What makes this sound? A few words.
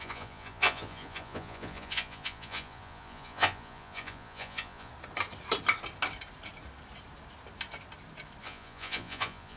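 hand tools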